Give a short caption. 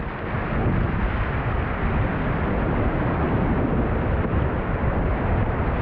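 Whitewater rapids rushing loudly and steadily around an inflatable kayak, with a heavy low rumble of wind buffeting the microphone.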